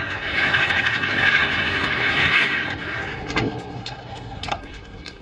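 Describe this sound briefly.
Metal lathe running with a steady hum and a fast, regular ticking.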